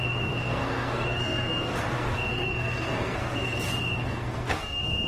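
Metro train door-closing warning beeping: one steady high beep repeated five times while the sliding car doors close, with sharp knocks as they shut about four seconds in, over the steady hum of the train's equipment.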